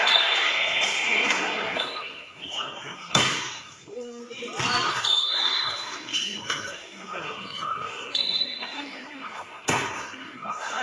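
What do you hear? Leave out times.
Players and spectators shouting and cheering over one another, with sharp hits and thuds of a volleyball on a concrete court, echoing under a large roof.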